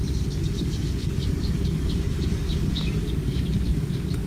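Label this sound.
insect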